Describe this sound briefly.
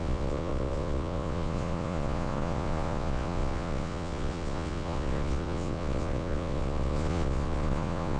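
2007 VW GTI's turbocharged 2.0-litre four-cylinder engine heard from inside the cabin while lapping a track, its pitch rising and falling as it accelerates and lifts for corners, over steady wind and road noise.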